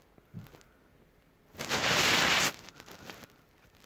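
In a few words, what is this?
microphone rubbing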